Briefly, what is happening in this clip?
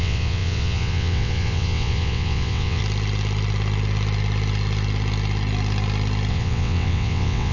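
Diesel tractor engine running steadily at a constant speed.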